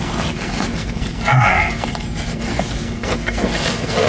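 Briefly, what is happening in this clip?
People eating pizza: chewing and mouth noises.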